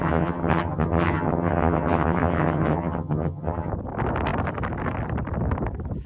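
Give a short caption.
Wind buffeting the phone's microphone.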